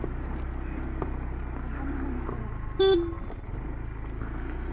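Motorcycle engine running steadily, with one short horn toot about three seconds in.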